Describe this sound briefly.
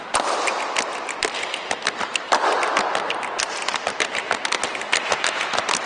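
Body percussion: several people clapping their hands in a dense, scattered patter.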